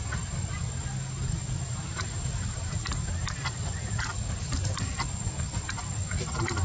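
Outdoor ambience: a steady high-pitched whine over a low rumble, with scattered sharp clicks roughly once a second.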